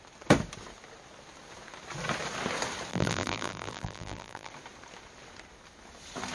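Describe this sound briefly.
Leaves and brush rustling as someone pushes through dense forest undergrowth.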